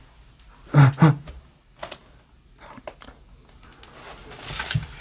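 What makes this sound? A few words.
handling noise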